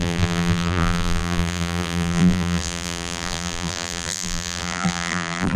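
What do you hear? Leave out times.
Rustling and scraping of someone pushing quickly through dense ferns and branches, with footsteps and rough rubbing and jolting noise on a body-worn camera's microphone, in uneven bursts.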